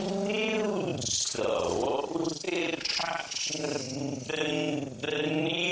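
A man talking in an altered, distorted voice, so that the words do not come through clearly.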